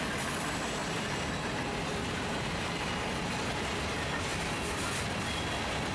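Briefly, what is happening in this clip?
Freight cars of a Norfolk Southern mixed freight train rolling past at close range: steady loud wheel-on-rail noise, with thin high-pitched tones from squealing wheels.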